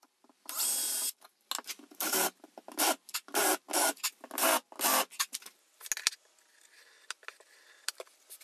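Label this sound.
power tools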